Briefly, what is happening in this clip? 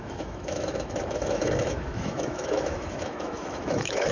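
A bicycle being ridden, its tyres and frame rattling steadily.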